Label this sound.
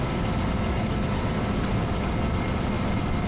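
water splash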